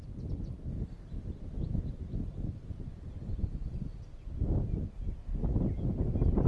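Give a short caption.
Wind buffeting a body-worn action-camera microphone, a low rumble that swells and drops in uneven gusts, with faint bird chirps now and then.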